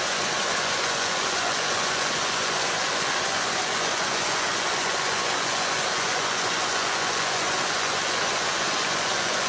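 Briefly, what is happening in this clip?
Kubota KL270 tractor's diesel engine running steadily under load as it pulls a rotary drive harrow through a flooded rice paddy, with the harrow churning the muddy water.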